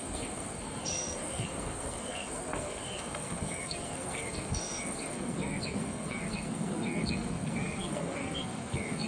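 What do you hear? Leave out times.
Many small birds chirping in short, repeated high notes over a steady hiss.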